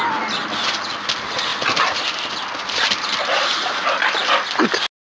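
Boxer dogs' paws scuffing and scratching on a concrete-block wall and crunching on gravel, in scattered short strokes, with a louder short sound near the end before the audio cuts off suddenly.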